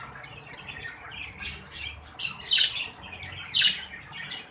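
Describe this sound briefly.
Caged exhibition budgerigars chattering, with a steady stream of short, quick chirps and squawks.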